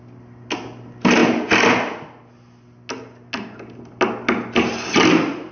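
Cordless drill-driver driving wood screws into a plywood bed frame, run in a series of short bursts.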